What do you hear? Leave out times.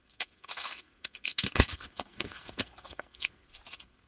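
Paper mail being handled and opened by hand: irregular scratchy rustles and crinkles of envelopes, cards and tape in short bursts with brief quiet gaps.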